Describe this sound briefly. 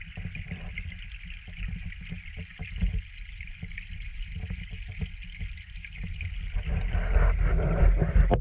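Muffled sound of a camera held underwater in a pond: a steady low rumble and water hiss.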